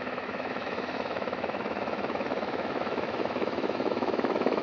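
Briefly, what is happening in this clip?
Helicopter flying in to land.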